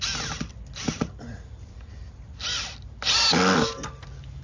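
DeWalt cordless drill run in four short bursts into a wooden post, the last burst the longest and loudest.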